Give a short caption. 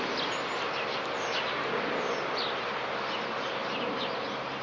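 Many small birds chirping continually over a steady, buzzing hiss.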